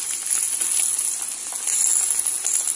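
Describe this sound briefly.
Eggs sizzling in hot oil in a frying pan with a steady high hiss, while a utensil stirs and scrambles them with irregular scrapes against the pan.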